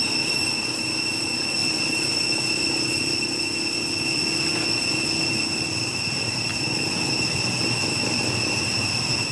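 Steady high-pitched insect drone, one pitch held without a break, over a low background rumble.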